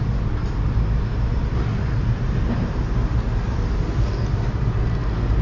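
Steady low rumble of traffic noise in the city street, with no distinct events.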